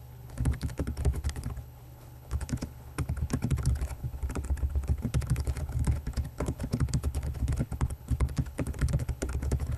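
Typing on a computer keyboard: a short run of keystrokes shortly after the start, a brief pause, then steady rapid typing.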